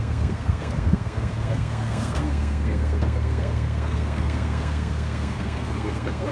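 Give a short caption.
A river cruise boat's engine running with a steady low drone, under wind buffeting the microphone on the open deck.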